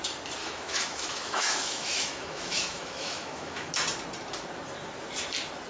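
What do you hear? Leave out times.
Hands handling small craft tools and a cord doll on a tabletop, making scattered light clicks and taps over soft rustling. Three of the clicks are sharper.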